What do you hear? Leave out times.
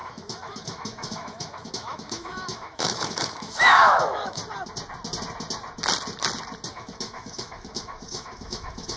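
Seated group of performers clapping and slapping in a fast, dense rhythm.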